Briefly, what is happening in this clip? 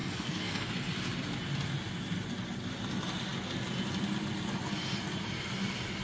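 N scale model train running on its layout track: a steady whir from the small locomotive motor and the wheels on the rails.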